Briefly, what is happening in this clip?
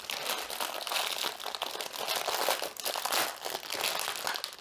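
Thin clear plastic packaging bag crinkling and rustling as it is pulled open by hand to take out a roll of double-sided tape.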